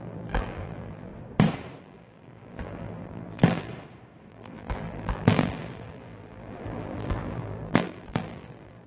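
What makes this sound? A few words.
fireworks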